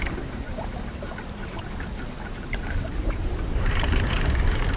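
Low rumble of wind and sea on the microphone, with scattered faint clicks; about four seconds in, a fishing reel starts a fast, even ticking that keeps going.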